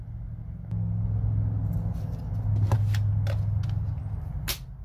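A low steady rumble starts about a second in and fades after about four seconds. Over it come a few sharp plastic clicks as an M12 battery and tool are handled on the bench, the loudest near the end.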